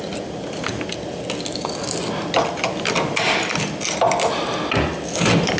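Bench-mounted lever shear cropping an annealed steel knife blank held in locking pliers: a run of sharp metallic clicks and snaps as the blade bites through the steel, starting about two and a half seconds in.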